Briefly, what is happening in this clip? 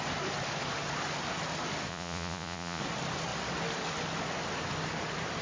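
Fast-flowing muddy floodwater rushing and churning down a street in a steady, unbroken rush.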